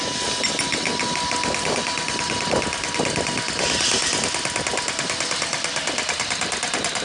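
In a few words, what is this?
power hammer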